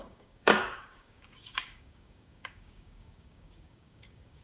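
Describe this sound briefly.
Small plastic containers and toys being handled: scattered light clicks and knocks.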